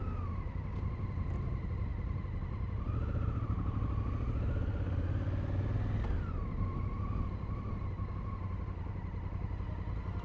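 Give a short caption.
Honda Africa Twin 1000's parallel-twin engine under way, its pitch climbing as it pulls through a gear and dropping sharply at each shift, several times over, over a steady low wind rumble on the microphone.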